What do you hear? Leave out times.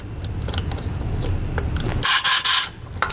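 Compressed-air blow gun hissing in three blasts as the cleaned Solex carburettor's passages are blown dry.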